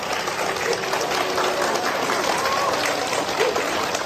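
A large group of people clapping their hands, with scattered voices calling out.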